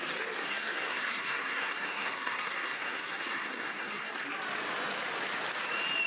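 Arena crowd applauding a snooker century break.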